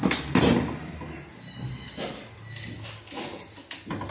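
Hand tools clattering on a plywood floor as a screwdriver is picked up from among them: one sharp clack about half a second in, followed by a few faint clicks and scrapes.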